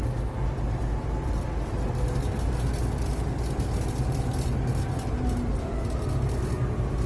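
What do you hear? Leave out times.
Volvo B7TL double-decker bus heard from inside on the move, its engine giving a deep drone with road and body noise.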